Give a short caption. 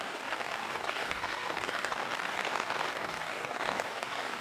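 Heavy rain falling steadily, a dense even hiss of many drops hitting surfaces.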